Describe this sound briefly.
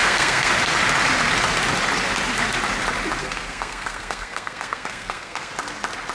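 Concert-hall audience applauding.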